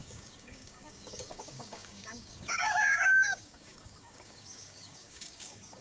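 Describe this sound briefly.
Chickens in the background.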